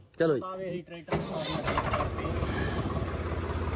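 A blue farm tractor's diesel engine starts suddenly about a second in, then runs steadily with an even low pulse.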